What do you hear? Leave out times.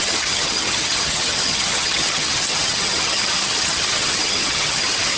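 Steady hiss of the acetylene torch flame and forge fire heating a cutlass blade to hardening heat.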